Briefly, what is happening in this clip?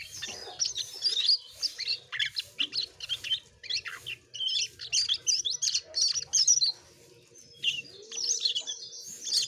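Asian glossy starling (cucak keling) singing: a rapid, nearly continuous stream of high chirps and whistles with brief gaps, including a couple of downward-sliding whistles.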